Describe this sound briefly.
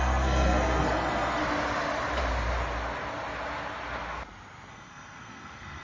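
Heavy trucks and traffic passing, with steady engine and tyre noise.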